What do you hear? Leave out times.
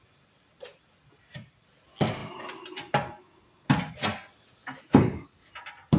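Irregular knocks and clunks of things being handled.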